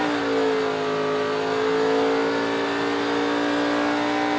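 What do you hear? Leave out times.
NASCAR Toyota Tundra race truck's V8 engine held at high revs during a victory burnout, its rear tyres spinning and smoking against the pavement.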